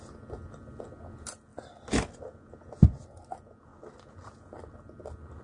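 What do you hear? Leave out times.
Close-up eating sounds of a person biting and chewing fried chicken, with many small irregular mouth clicks.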